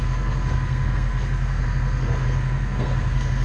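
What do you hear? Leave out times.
1996 bucket truck's engine running steadily.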